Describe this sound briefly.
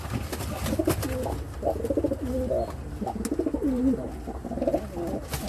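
A courting pair of domestic pigeons cooing over and over in low, repeated phrases, with a few sharp knocks scattered between them.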